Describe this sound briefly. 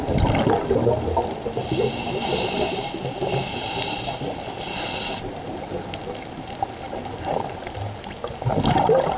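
A scuba diver's regulator breathing, faint through an underwater camera housing.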